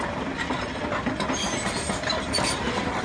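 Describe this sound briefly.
Cat D6 crawler dozer travelling over dirt: steel tracks clanking and rattling steadily over its running engine, with a faint wavering whine.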